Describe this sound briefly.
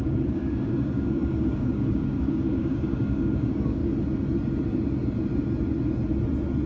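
Cabin noise of a Boeing 737-800 climbing after takeoff, heard from a window seat by the wing: a loud, steady low rumble of its CFM56 jet engines and rushing air, with a thin steady whine above it.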